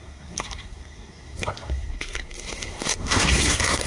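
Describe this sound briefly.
Water dripping and splashing beside a kayak as a northern pike is let go, with a few knocks of gear on the hull.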